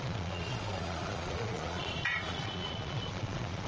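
Potatoes and parwal frying in oil in a kadai as chopped tomatoes are tipped in and stirred with a steel spatula, over a steady low rumble. There is a brief scrape about two seconds in.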